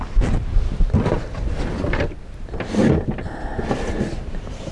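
Boxed toy sets being rummaged through and handled inside a large cardboard box: scattered knocks, scrapes and rustles of cardboard, with the loudest knock about three seconds in.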